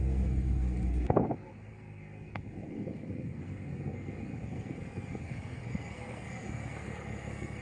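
Car engine drone heard from inside the cabin while driving slowly on a dirt road, cutting off suddenly with a short knock about one and a half seconds in. After that comes a much quieter outdoor background: a faint low rumble and rustle with a single faint click.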